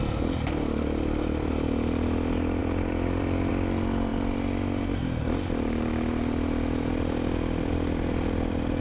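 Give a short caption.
Honda XR250 Tornado's single-cylinder four-stroke engine breathing through a BelParts Classic aftermarket exhaust, ridden through the gears. The exhaust note climbs steadily in pitch and drops back at each of several gear changes.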